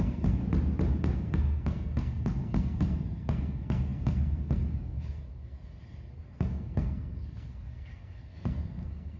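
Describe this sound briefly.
Rubber mallet tapping a large ceramic floor tile to bed it into the mortar: a knock.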